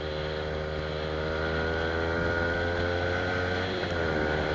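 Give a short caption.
Yamaha R15's single-cylinder engine through an Akrapovic exhaust, pulling up through the gears.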